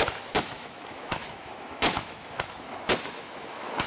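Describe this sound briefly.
Aerial firework shells bursting one after another.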